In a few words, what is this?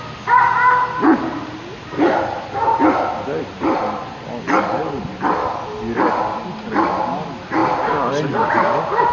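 dog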